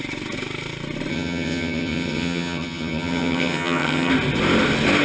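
Dirt bike engine pulling away from idle and accelerating, its pitch climbing, then growing louder and rougher as the bike rides into a corrugated steel culvert tunnel.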